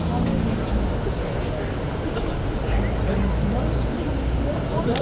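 Street traffic noise: a steady low rumble of car engines, with two sharp clicks near the end.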